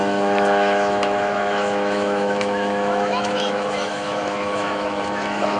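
Steady drone of a large radio-controlled model plane's Desert Aircraft DA-100 two-stroke gasoline engine in flight, holding an even pitch with a slight wavering tone in the middle.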